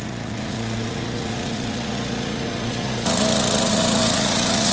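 Small gas walk-behind lawn mower engine running steadily under load, cutting tall grass and weeds. About three seconds in the engine note shifts slightly and gets a little louder.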